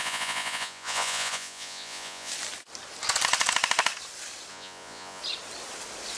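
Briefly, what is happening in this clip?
Airsoft rifles firing.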